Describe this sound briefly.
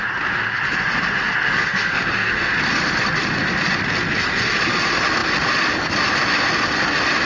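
Ride noise aboard a 2004 Honda SilverWing 600 scooter at highway speed.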